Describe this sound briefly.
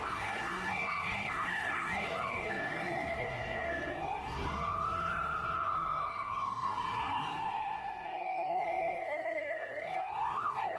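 Several fire engine sirens sounding at once as a convoy of fire trucks passes.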